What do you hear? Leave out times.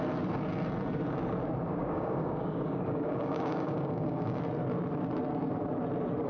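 F-22 Raptor's twin Pratt & Whitney F119 turbofan jet engines running, a loud, steady jet noise that does not let up.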